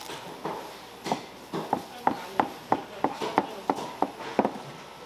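Kitchen knife chopping on a cutting board, slicing boiled pork: a few scattered strokes, then a steady run of about three strokes a second from about one and a half seconds in.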